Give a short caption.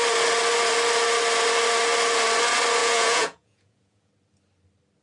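Ryobi cordless drill boring into wall tile.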